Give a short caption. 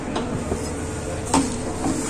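Steel ladle stirring thickening milk in a steel pot.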